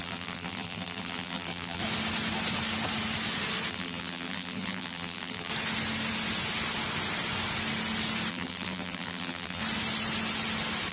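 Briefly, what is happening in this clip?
A seed and grain cleaning line for soybeans running steadily: a loud, even rushing noise with a constant low hum underneath, as the machines run and beans stream through.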